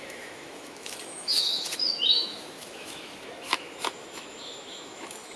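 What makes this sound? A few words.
songbird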